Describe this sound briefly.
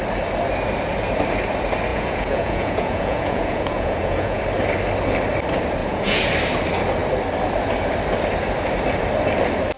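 Matheran narrow-gauge toy train running, heard from aboard a coach: a steady rumble and clatter of wheels on the rails.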